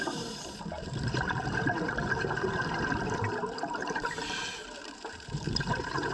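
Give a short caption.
Underwater scuba breathing.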